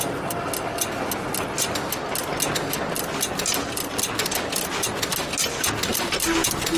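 Clock ticking: many uneven, overlapping ticks, about six a second, as from several clocks at once. A low steady note comes in near the end.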